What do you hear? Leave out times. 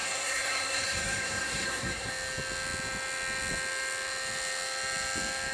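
Thunder Tiger Raptor radio-controlled helicopter hovering, its nitro glow engine and rotors giving a steady high-pitched whine whose pitch wavers slightly with throttle.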